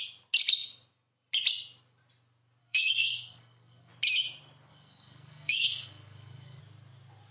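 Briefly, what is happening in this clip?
Lovebird chirping in short, shrill calls that come in irregular bouts of two or three, with brief pauses between them.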